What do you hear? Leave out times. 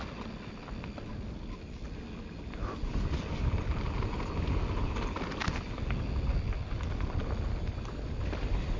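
Mountain bike riding down a rough trail: steady rumble of tyres and wind on a chest-mounted action camera's microphone, with scattered clicks and knocks from the bike over the ground.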